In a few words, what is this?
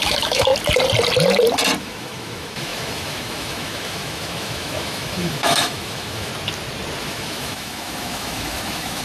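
pouring water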